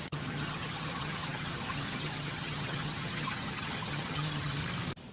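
Small creek running, a steady rush of water that cuts off abruptly near the end.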